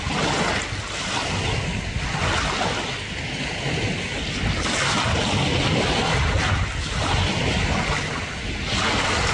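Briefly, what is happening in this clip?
Choppy sea water lapping and splashing.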